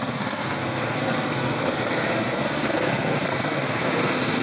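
Dirt bike engines running steadily as the bikes ride along a rocky trail, with a fast, even engine pulse.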